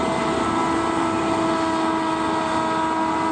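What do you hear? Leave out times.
Case IH Axial-Flow combine harvester running while cutting wheat: a steady machine hum and whine of engine and threshing gear.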